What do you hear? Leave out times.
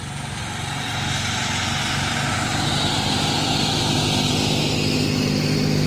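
A small tractor's engine running at a steady speed.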